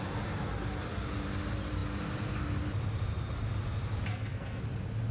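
Heavy military trucks' diesel engines running steadily, a deep low rumble with a faint held whine above it.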